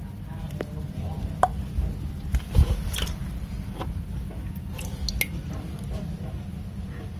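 Small splashes of water and wet clicks as hands set a baby turtle into a shallow plastic tub of water and lift it out again. The sounds are scattered and brief, the sharpest about one and a half to two and a half seconds in, over a steady low hum.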